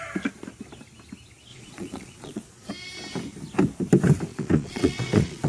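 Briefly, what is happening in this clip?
Mini goat kids bleating again and again in short, high-pitched calls, with their hooves knocking and thudding on a wooden cable spool and plastic play equipment.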